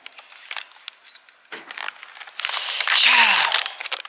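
A few faint clicks, then a loud jangle of keys with rustling handling noise near the end.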